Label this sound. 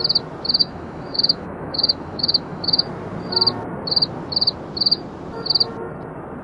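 cricket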